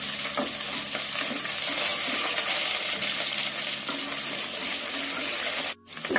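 Sliced onions and green chillies sizzling in hot oil and ghee in an aluminium pressure cooker, stirred with a wooden spatula. The sound drops out briefly about five and a half seconds in.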